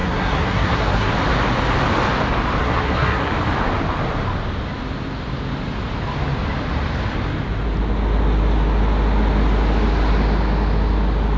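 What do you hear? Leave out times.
Road traffic, cars passing one after another.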